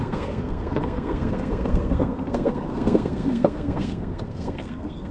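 Car driving slowly over a rough dirt track: the engine note wavers up and down over a low rumble, with knocks and rattles from the bumps.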